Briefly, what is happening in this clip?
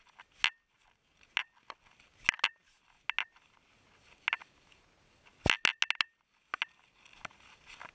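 Irregular sharp clicks and knocks from a GoPro camera strapped to a walking cat, the housing and mount rattling with each step, some knocks with a brief metallic ring.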